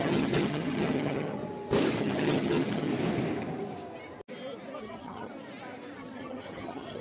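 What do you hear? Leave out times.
Fireworks going off at ground level.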